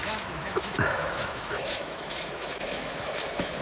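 Footsteps crunching through dry leaf litter and twigs, an irregular run of short crackling clicks, with one sharper sound about a second in.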